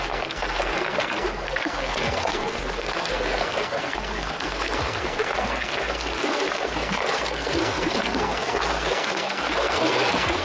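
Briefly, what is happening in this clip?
Small waves on choppy lake water lapping and splashing, a steady wash with little irregular splashes throughout.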